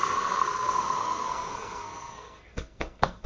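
A person's long, breathy exhale that fades out over about two and a half seconds, the kind of gasp that follows chugging a beer. Then come four quick knocks in under a second.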